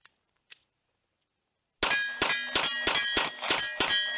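Rapid fire from a 9mm Glock 48 pistol deliberately fouled with dirt, with hits ringing off steel targets. After a few faint clicks, a fast string of about ten shots starts about two seconds in, each followed by the ring of steel.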